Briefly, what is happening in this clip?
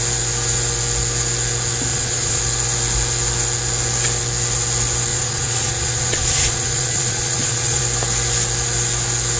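A steady mechanical hum with a high-pitched whine over a low drone, level throughout.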